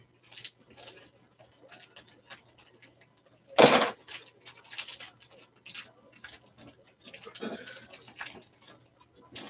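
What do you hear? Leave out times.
Trading cards and pack wrappers being handled: scattered rustling and small clicks.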